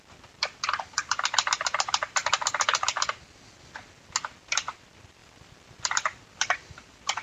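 Typing on a computer keyboard: a quick run of keystrokes lasting about two and a half seconds, then a few separate key presses, one or two at a time. This is order entry in a trading platform.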